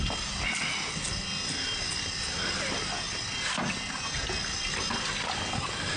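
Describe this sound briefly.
Hand work on a freshly poured concrete mowstrip.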